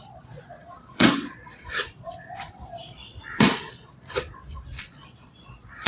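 A long-handled digging hoe chopping into soil three times, about two and a half seconds apart, each strike sharp and loud.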